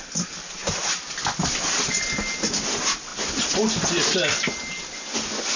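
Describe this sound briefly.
Irregular knocks and scrapes of cavers' boots and gear moving over rock in a mine passage, with a few brief voices.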